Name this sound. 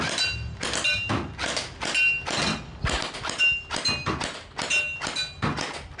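gel blaster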